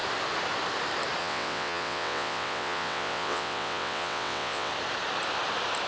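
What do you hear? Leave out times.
A mountain river rushing over rocks: a steady, even roar of flowing water.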